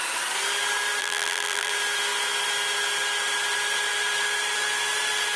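Electric drill spinning a valve-guide reamer above half speed, reaming a valve guide in a cast-iron Chevy small-block cylinder head oversize to take a bronze guide liner. It runs as a steady high whine and starts to wind down in pitch at the very end.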